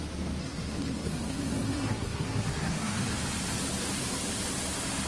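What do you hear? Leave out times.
Belanger Saber SL1 automatic car wash washing over the car, heard from inside the cabin: a steady rush of water spray with a low hum underneath.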